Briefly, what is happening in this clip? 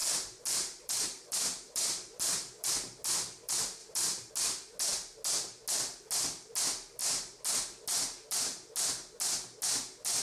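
An interval timer gives a short countdown beep.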